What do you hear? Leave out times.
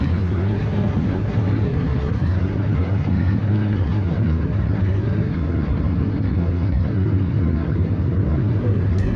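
Freight train cars rolling past at close range: a steady, unbroken rumble of steel wheels on the rails.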